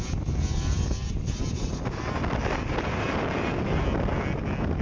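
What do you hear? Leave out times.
Dirt bike engine revving on sand.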